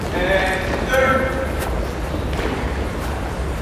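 Boys dribbling soccer balls across a wooden gym floor: light, scattered taps of ball touches and sneaker steps. A distant voice calls out twice in the first second or two.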